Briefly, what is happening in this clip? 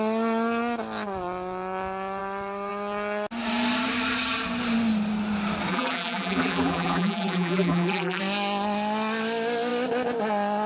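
Rally car engines revving hard at full throttle as small hatchback rally cars, among them a Peugeot 206, drive flat out through a stage one after another. The pitch climbs and falls back with each gear change and lift off the throttle, with sudden jumps where one car's pass cuts to the next.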